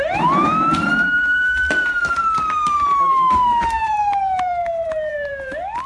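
Wailing siren: one long wail that rises over about a second and a half, falls slowly for about four seconds, then starts to rise again near the end. Sharp clicks are scattered through it.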